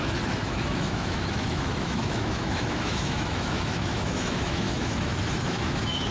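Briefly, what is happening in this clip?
Loaded coal wagons of a long freight train rolling past, a steady rumble of wheels on rails.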